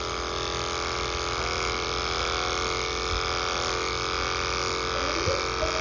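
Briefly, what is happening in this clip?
Electric pet grooming clippers running with a steady hum as they shave through a dog's thick curly coat.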